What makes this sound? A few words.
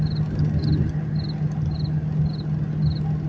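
cricket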